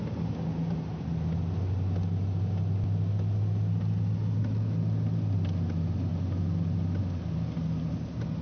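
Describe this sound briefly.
Car interior while driving on rain-soaked roads.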